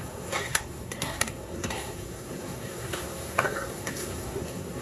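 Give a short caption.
Chicken strips sizzling in a carbon steel wok while a utensil stirs them.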